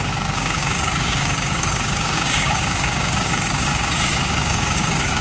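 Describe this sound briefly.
Road-rail vehicle's diesel engine running steadily at low revs as the truck is manoeuvred to line up on the light rail track.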